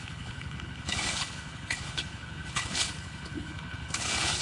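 Footsteps crunching on dry leaf litter, with a sharp snap about two seconds in, then dry leaves rustling as they are handled at ground level near the end, over a low steady rumble.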